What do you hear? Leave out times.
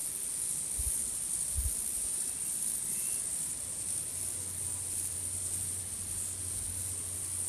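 Steady high-pitched insect chorus.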